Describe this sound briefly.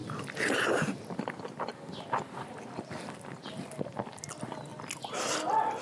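Close eating sounds of a person chewing food: wet mouth clicks scattered throughout.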